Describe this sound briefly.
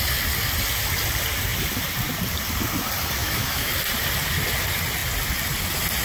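Small waves lapping and washing up a sandy beach in a steady wash with gentle swells, over a low rumble of wind on the microphone.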